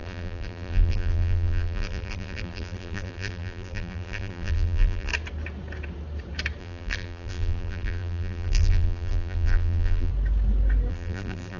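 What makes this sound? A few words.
engine parts handling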